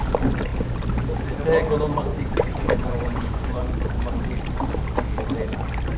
Asker, Norway, on a bridge